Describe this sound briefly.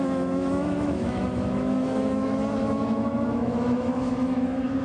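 Historic Formula Junior single-seater race cars at speed, several engines heard at once, their notes repeatedly rising and falling as they accelerate, lift and change gear through the corners.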